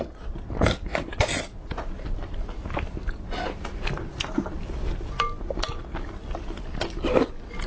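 Wooden spoon knocking and scraping in a glass bowl of milk tea with tapioca pearls, with a few short ringing clinks from the glass, amid chewing and sipping sounds.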